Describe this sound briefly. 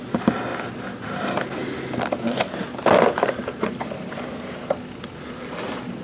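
Boxed action-figure packaging being handled, cardboard and clear plastic: scattered light scrapes and clicks.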